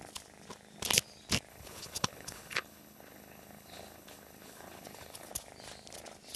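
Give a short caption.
American Shorthair kitten purring steadily and continuously.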